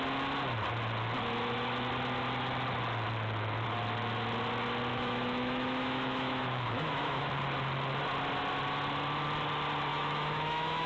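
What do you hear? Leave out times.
Sport motorcycle engine running hard through bends.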